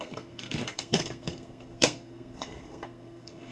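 Computer keyboard keystrokes clicking in a quick, irregular run, with one sharper click about two seconds in, then stopping.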